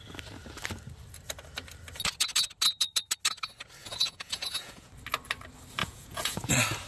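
Metal clicking and rattling as a stuck deep socket is worked loose from a newly fitted transmission neutral safety switch, with a quick run of about eight clicks about two seconds in.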